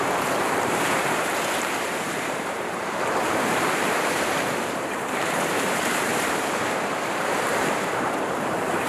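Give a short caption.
Small sea waves breaking and washing in over rocks at the shoreline.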